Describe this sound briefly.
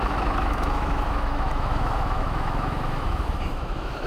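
Diesel tipper trucks running close alongside a motorcycle as it rides past them, engine noise mixed with wind and road noise.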